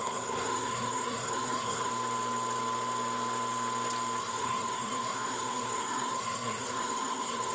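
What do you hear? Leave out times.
Metal lathe running steadily with a constant whine while single-point threading a steel rifle barrel.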